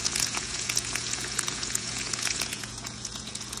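Tofu and deer meat sizzling in hot oil in a pan: a steady hiss dotted with small crackles, easing slightly near the end.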